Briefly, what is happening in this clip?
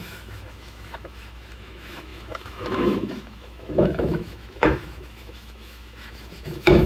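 Dishes hand-washed in a sink full of suds with rubber-gloved hands and a mesh scrubber.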